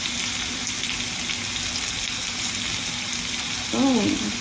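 Stuffed chicken breasts frying in a hot cast iron skillet: a steady sizzle with scattered crackles and pops.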